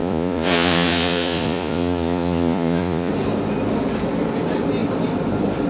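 Mercedes-Benz Citaro G C2 articulated bus idling while stationary, its engine giving a steady low hum. About half a second in comes a sharp hiss of released compressed air that fades away over about a second.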